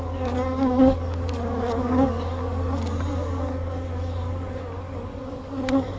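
Many honey bees buzzing close around, a wavering drone of overlapping wingbeats, with a couple of faint clicks. The bees are mad, defending their opened hive.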